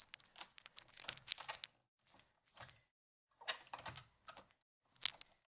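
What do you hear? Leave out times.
A metal window latch lever being worked by hand: irregular clusters of clicks, knocks and rattles.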